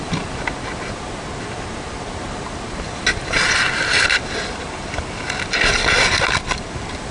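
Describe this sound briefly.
Handling noise from a camera being fumbled: rubbing and scraping over the microphone with sharp knocks, in irregular bursts with quieter stretches between.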